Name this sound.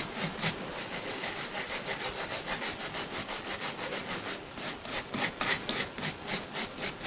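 brush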